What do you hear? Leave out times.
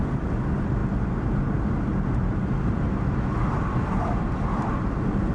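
Car cabin noise while driving at road speed: a steady low engine hum under tyre and road rumble.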